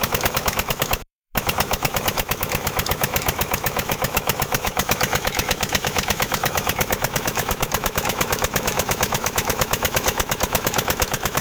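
Tube well's Peter diesel engine running steadily with a fast, even chugging, about ten beats a second, over water gushing from the outlet pipe.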